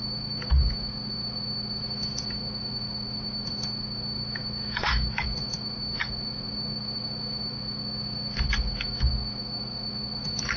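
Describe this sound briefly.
Computer keyboard keystrokes and mouse clicks come scattered, singly and in small clusters.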